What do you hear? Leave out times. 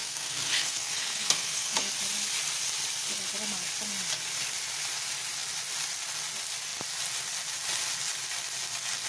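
Chicken strips and sliced onion sizzling steadily in oil in a wok, stirred and scraped with a metal spatula, with a few sharp clicks of the spatula against the pan.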